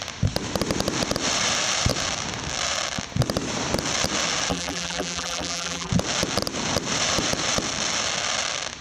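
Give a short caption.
Aerial fireworks going off in rapid succession.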